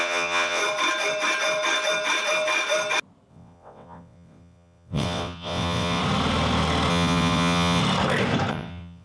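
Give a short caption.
Bench drill press running and drilling through a small metal plate, a steady motor hum with a constant high whine.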